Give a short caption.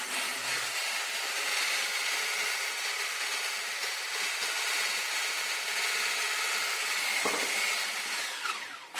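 Powermaxx 750 W hand blender with a whisk attachment running steadily.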